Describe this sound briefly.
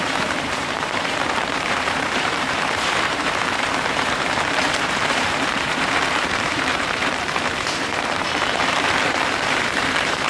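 Heavy rain falling steadily on surfaces, an even hiss of drops.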